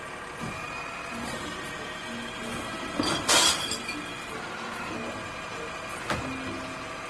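Automated side-loader garbage truck running steadily while its hydraulic arm grabs a wheeled trash cart, lifts and tips it into the hopper, then sets it down. A loud clatter about three and a half seconds in as the cart is dumped, with sharp knocks near the start and near the end.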